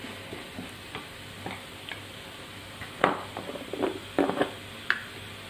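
Wooden spatula stirring and scraping a soft tomato-and-onion masala in a white-lined frying pan, with a low sizzle of frying underneath. The scrapes come irregularly, a few louder ones about three to five seconds in.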